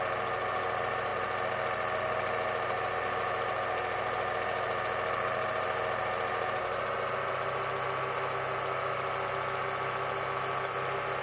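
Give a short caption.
8mm cine projector running: a steady mechanical whirr of the motor and film transport.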